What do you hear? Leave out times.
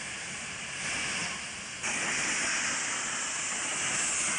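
NSW 30-class steam tank locomotive hissing steam.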